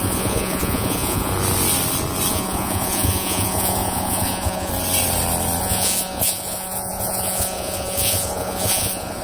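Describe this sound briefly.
Mitsubishi TL23 brush cutter's small two-stroke engine running at low throttle while cutting grass and reeds. Its note wavers up and down as the blade takes and sheds load, with frequent short swishes of the cutting head through the vegetation.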